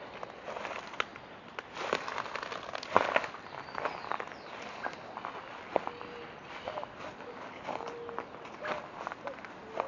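Footsteps pushing through dry undergrowth, with twigs and dead leaves crackling and snapping underfoot in an irregular patter that is busiest between about one and a half and three and a half seconds in.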